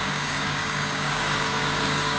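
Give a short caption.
RC scale model helicopter, an AS350 B3 Ecureuil, flying and hovering with a steady whine from its rotors and motor.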